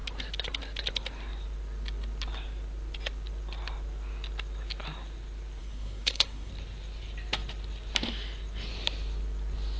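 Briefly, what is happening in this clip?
Typing on a computer keyboard.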